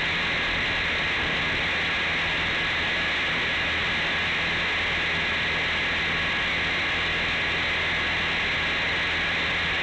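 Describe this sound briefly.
Align T-Rex 450 electric R/C helicopter's rotor and motor, picked up by a camera mounted on the helicopter itself: a loud, unbroken hissing drone with a low steady hum beneath it, as the helicopter hovers and flies.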